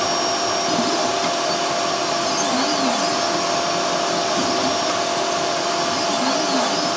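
A homebuilt 3D printer running a print. Its hotend and part-cooling fans whir steadily, and its stepper motors sing in short rising-and-falling whines as the print head moves back and forth.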